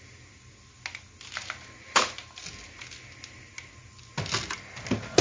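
Clicks and knocks of plastic airsoft guns being handled. A few scattered knocks come first, the loudest a little over one and a half seconds in, then a quick cluster of knocks near the end.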